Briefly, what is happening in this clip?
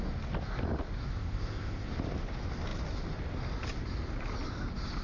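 Wind buffeting the microphone while a mountain bike descends fast over a rough dirt trail, tyres rumbling on dirt and stones, with scattered sharp knocks and rattles from the bike over bumps.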